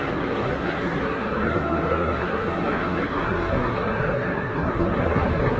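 Motorcycle engine running steadily while riding in traffic, with road and wind noise on the bike-mounted camera.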